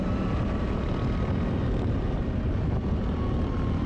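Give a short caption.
CFmoto X8 ATV's V-twin engine running under way, its pitch rising and falling repeatedly as the throttle comes on and off, over a heavy low rumble of wind and ground noise.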